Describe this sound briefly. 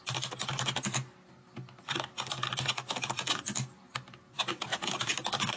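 Rapid typing on a computer keyboard: three runs of quick keystrokes with short pauses between them.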